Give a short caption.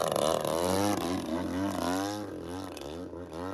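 Gasoline two-stroke engine and propeller of a large RC aerobatic plane (76 cc GP-76 turning a 24x9 prop) running through aerobatic flight, its pitch rising and falling with throttle and passes.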